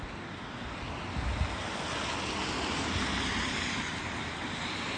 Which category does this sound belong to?
Sound effects > Vehicles